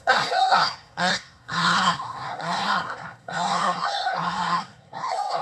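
Domestic geese honking repeatedly, about seven loud calls in quick succession with short gaps between them.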